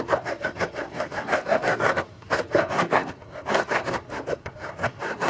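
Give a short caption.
Hand saw cutting through a log in quick, rhythmic back-and-forth strokes.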